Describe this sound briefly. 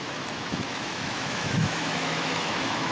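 Steady hiss of heavy wet snow falling on the street and parked cars, with faint scattered ticks of flakes striking.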